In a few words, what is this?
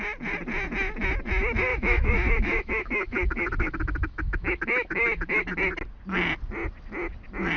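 duck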